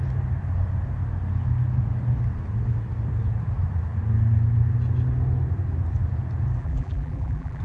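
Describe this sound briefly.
Steady low rumble of distant city traffic, with engine hums that rise and fall as vehicles pass.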